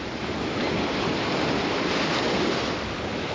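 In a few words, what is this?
ocean waves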